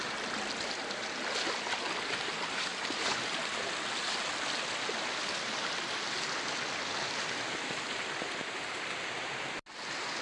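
Water rushing and tumbling over rocks in a mountain stream, a loud steady rush close to the microphone, broken by a split-second dropout about nine and a half seconds in.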